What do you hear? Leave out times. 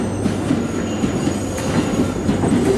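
London Underground 1995 Stock Northern line train approaching and running into the platform, growing louder. Its wheels click sharply over the points and rail joints, and a motor whine falls slowly in pitch as the train slows.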